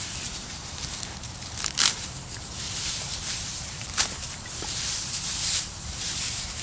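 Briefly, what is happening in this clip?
Dry broom sedge grass rustling and crackling as it is gathered and cut by hand, with a few sharp snaps of stalks scattered through, over a steady low rumble.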